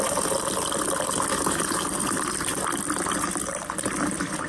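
Hot water pumped from an electric hot water pot pouring in a steady stream into a ceramic mug, filling it. The stream thins near the end.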